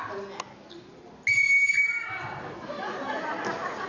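A brief vocal shout, then a single short whistle blast about one and a half seconds in: one steady high tone held for about half a second. After it comes a murmur of audience chatter in a hall.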